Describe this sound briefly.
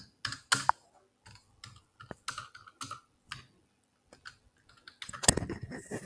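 Computer keyboard being typed on in slow, scattered keystrokes.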